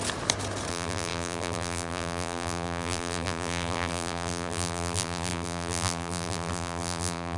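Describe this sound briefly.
Origami paper being folded and creased by hand.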